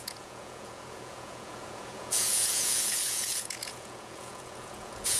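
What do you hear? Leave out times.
Citadel spray primer aerosol can sprayed in short bursts.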